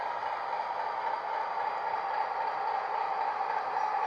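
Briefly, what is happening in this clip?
Hornby Class 60 model locomotive's DCC sound decoder playing the Legomanbiffo Class 60 diesel engine sound through a 25x25x7mm Megabass speaker, a steady engine drone that slowly grows louder as the model draws near.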